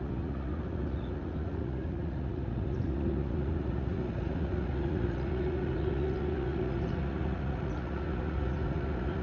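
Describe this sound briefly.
Kubota M6040 tractor's four-cylinder diesel engine running under load through mud.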